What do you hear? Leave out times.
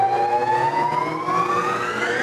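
Hydraulic piston pump running on a test stand.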